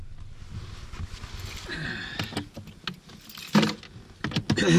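Rustling and a few light clicks of things being handled inside a small car's cabin, with a short bit of voice near the end.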